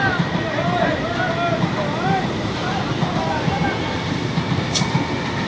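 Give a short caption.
Players shouting and calling across an outdoor football pitch.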